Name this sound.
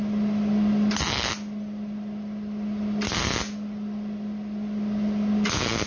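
welder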